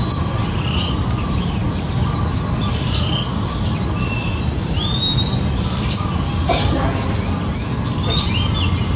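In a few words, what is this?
birds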